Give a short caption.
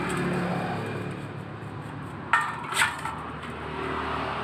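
Small CVT pulley bearings scrubbed with a brush in a metal bowl of cleaning liquid: repeated swishing brush strokes that swell and fade, with a few sharp metallic clinks of the bearings against the bowl.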